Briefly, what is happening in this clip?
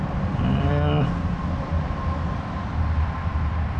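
A steady low hum from an unseen machine in the background.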